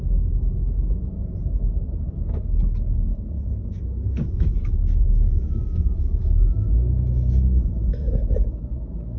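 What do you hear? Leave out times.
Steady low rumble of a car driving, heard from inside the cabin, with scattered small clicks and knocks.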